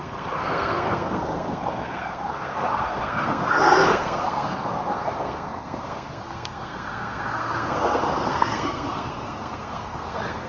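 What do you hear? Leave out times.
Electric radio-controlled cars running on a dirt track, their motors and tyres on the dirt swelling and fading several times as they pass near.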